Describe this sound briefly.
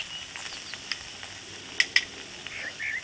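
Ginger-garlic paste frying and sizzling in oil and ghee in a wok while it is stirred with a metal spatula.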